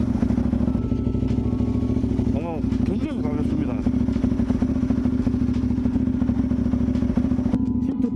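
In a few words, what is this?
motorcycle engine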